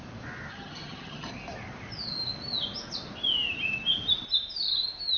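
Oriental magpie-robin singing: a quick run of loud, clear whistled notes, many sliding down in pitch, beginning about halfway through over faint background hiss.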